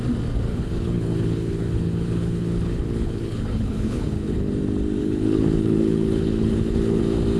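BMW R1200GS flat-twin engine running on the road, heard from the rider's seat with wind and road rumble. The engine note dips briefly about three seconds in, then rises as the bike accelerates from about four and a half seconds in, getting a little louder.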